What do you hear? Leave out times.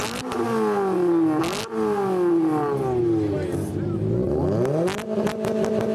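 A car engine is revved hard through its exhaust in repeated blips.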